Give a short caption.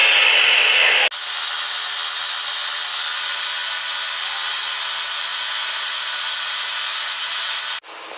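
Paint spray gun hissing in several cut-together stretches of steady air and paint spray. In one stretch a steady whine and scattered clicks run under the hiss.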